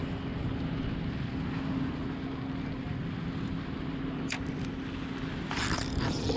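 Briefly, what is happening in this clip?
A kayak's motor humming steadily at one unchanging pitch as it drives through choppy water.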